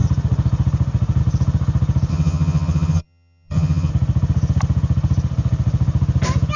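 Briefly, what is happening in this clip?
A small engine running steadily with a fast, even low throb.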